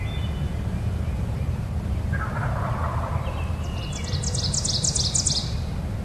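A wild turkey gobbling once, a fast rattling run of notes from about three and a half to five and a half seconds in.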